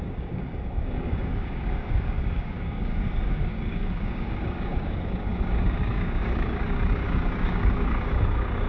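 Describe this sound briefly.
Street noise of a car driving on wet paving, with wind rumbling on the microphone.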